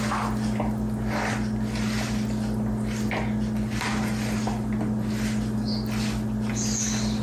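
Salad of dressed beans and chopped vegetables being tossed in a bowl with a silicone spatula: soft, irregular wet squishing and scraping, with one sharper click about three and a half seconds in, over a steady low hum.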